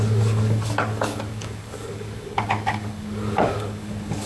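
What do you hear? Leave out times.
Small clicks, scrapes and rubs of a screwdriver turning the fixing screws and hands pressing a polished chrome flat socket faceplate against the wall, over a low steady hum.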